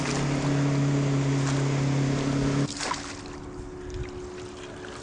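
A motor runs with a steady, even drone, then stops suddenly about two and a half seconds in. A fainter steady hum and hiss remain after it.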